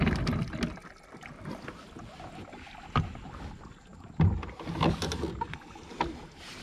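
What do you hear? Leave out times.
Small outboard motor running steadily.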